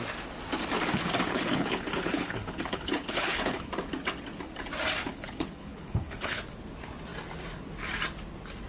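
Wet concrete mix being worked and poured for a column, with gritty scraping and crunching strokes about every one and a half seconds over a steady low rumble.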